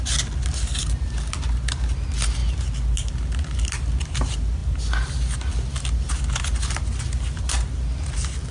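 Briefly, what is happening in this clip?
Origami paper being creased and folded by hand: scattered small crackles and clicks of stiff paper.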